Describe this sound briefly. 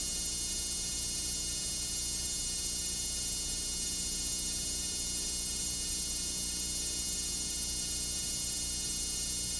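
Steady electrical hum and hiss from a blank stretch of analog videotape playback, with no program sound.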